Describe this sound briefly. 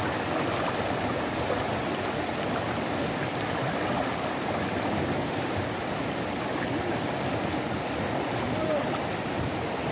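Muddy, fast-flowing river rushing steadily.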